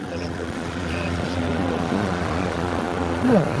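Road-vehicle noise, a steady rushing that swells over the first second and then holds, with a faint voice under it and a man starting to speak near the end.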